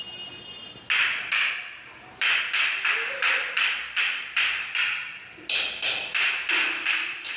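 A steady run of sharp slaps, about three a second, echoing in a bare tiled room, with two short breaks.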